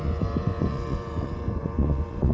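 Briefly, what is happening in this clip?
RC Super Cub model airplane's motor and propeller throttling up for takeoff.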